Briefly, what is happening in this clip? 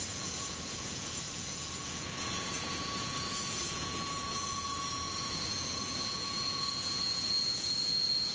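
Container flat wagons of a long freight train rolling past on a curve: a steady rumble of wheels on rail, with wheel flanges squealing on the curve in high, held tones that come and go.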